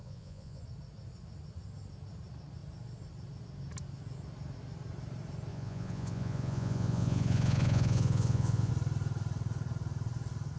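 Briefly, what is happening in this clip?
Insects droning steadily at a high pitch, with a motorbike passing along the road.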